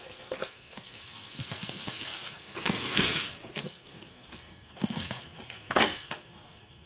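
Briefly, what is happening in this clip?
Steady high-pitched insect drone, with scattered sharp knocks and rustles as a manual egrek (sickle on a long pole) is worked in an oil palm crown.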